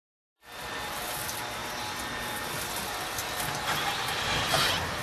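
Steady background noise that comes in just under half a second in, with a brief brighter rustle about three and a half to four and a half seconds in.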